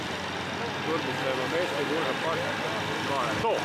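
Portable fire pump engine running steadily, with men shouting in the background, louder near the end.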